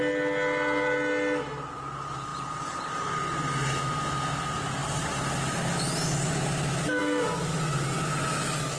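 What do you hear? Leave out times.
Indian Railways WDP4 diesel locomotive, an EMD design with a 16-cylinder two-stroke engine, passing at speed.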